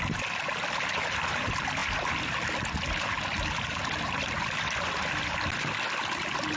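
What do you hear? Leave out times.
Water trickling and running steadily in a shallow paddy-field channel, with a few louder thumps.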